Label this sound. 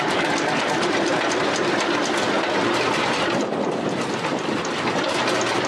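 stationary engine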